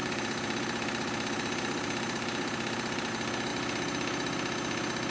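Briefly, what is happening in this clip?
Front-loading washing machine spinning an overloaded drum on its final spin: a steady motor hum and drum rumble that holds one constant pitch.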